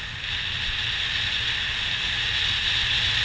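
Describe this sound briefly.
A motorbike riding along a street.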